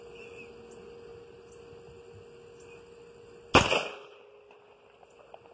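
A single shot from an Anderson AR-15 rifle in .223 Remington about three and a half seconds in, sharp and loud, with a short echo tail. A faint steady hum lies under it.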